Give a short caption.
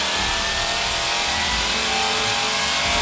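Chevrolet TrailBlazer SS's LS2 V8 making a full-throttle pull on a chassis dyno, the engine note climbing steadily in pitch.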